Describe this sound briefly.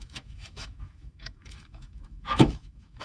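Hands and a socket wrench working on a car's fender and plastic inner panels.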